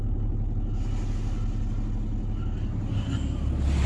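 Pickup truck engine idling, heard from inside the cab: a steady low rumble that grows louder near the end.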